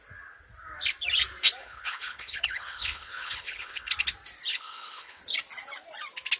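Budgerigar chirping and chattering in short, wavering calls, mixed with many sharp, scratchy clicks.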